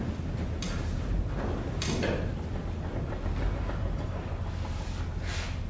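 Three brief rustling scrapes as a detached aluminium ultralight wing is handled by its nylon webbing straps, over a steady low hum.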